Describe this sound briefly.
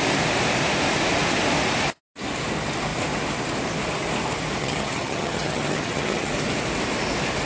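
Heavy tropical rain pouring down onto corrugated roofs: a dense, steady rushing hiss.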